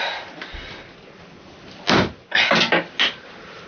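Several sharp hammer knocks on a copper boat nail, heard through the wooden hull and frame: about five blows in quick succession a couple of seconds in, the first the loudest. A brief rustle comes right at the start.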